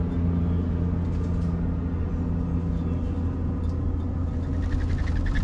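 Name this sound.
engine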